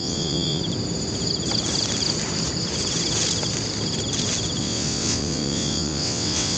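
Insect chorus: steady high-pitched trilling, with one insect repeating short, rapid pulsed trills about once a second. A few faint clicks and rustles sound underneath.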